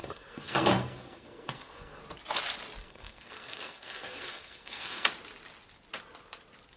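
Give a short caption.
Footsteps crunching and crinkling over litter and rubble, in short runs of several steps with pauses between.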